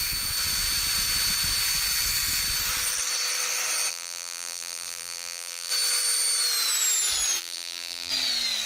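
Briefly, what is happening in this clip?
Angle grinder running with a steady high whine, grinding a worn Sturmey-Archer hub pawl back to a sharp edge.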